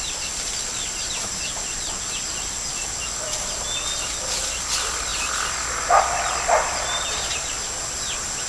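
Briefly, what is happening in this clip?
Outdoor farm ambience: a steady high drone under many short, high chirps from small birds.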